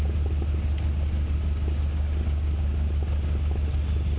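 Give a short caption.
Cessna 172's piston engine and propeller running steadily at taxi power, heard from inside the cabin as a low drone.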